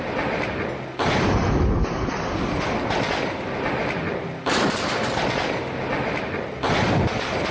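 Thunderclap from a lightning strike very close by: a sudden loud crack followed by a noisy rumble, heard three times a couple of seconds apart, over a steady wash of rain and wind noise.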